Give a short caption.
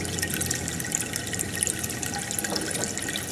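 Aquarium water bubbling and trickling steadily as a stream of air bubbles rises through the tank, with many small fine pops.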